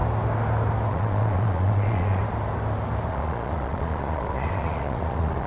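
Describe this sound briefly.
Outdoor ambience: a steady low hum under a soft noise bed.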